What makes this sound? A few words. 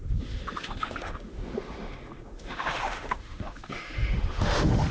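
water splashing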